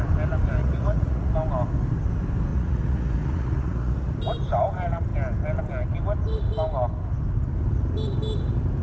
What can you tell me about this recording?
Speech > Solo speech
Huýt Sao 25 Ngàn, 25 Ngàn Ký Huýt Bao Ngọt
Man sell orange fruit say 'Huýt sao 25 ngàn, 25 ngàn ký huýt, bao ngọt'. Record use iPhone 7 Plus smart phone 2025.12.23 16:56.
business, fruit, male, man, orange, sell, viet, voice